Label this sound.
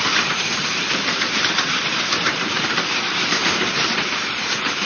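train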